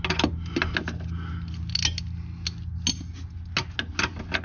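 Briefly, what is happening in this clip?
Hand ratchet clicking in quick irregular runs as it backs out the 13 mm bolts of a C5 Corvette's rear shock upper mount plate.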